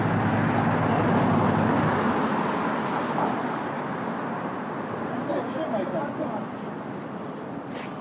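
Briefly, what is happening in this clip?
Street traffic: a vehicle engine running with a steady low drone.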